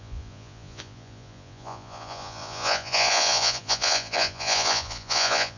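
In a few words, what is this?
sand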